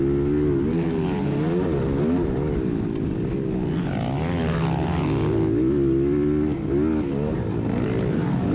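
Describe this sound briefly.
1996 Honda XR100R's air-cooled four-stroke single engine being raced, heard from on board, its pitch rising and falling again and again as the throttle is opened and closed through corners and over jumps.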